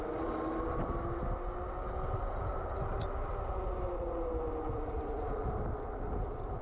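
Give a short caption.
Super73 RX electric bike under way, its drive whine rising and falling in pitch as it speeds up and slows through the curves, with wind buffeting the microphone underneath.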